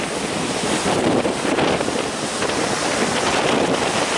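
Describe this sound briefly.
Strong wind buffeting the microphone over the steady rush of breaking ocean surf.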